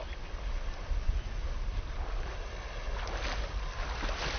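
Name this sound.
sea lion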